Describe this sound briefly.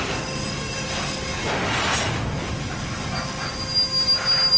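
Freight train's covered hopper cars rolling slowly past on curving track, steel wheels squealing against the rail in steady high tones over a low rolling rumble.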